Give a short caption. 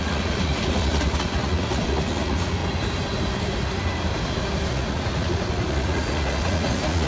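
Freight cars rolling past on steel wheels: a steady rumble of wheels on rail with clacking as the trucks pass over rail joints.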